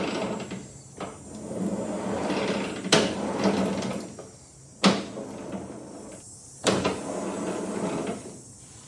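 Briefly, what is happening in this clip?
Hands working grease into a Poulan Pro PR241 snow thrower's ring gear and pinion gear and wiping around them: scattered sharp metal clicks and knocks.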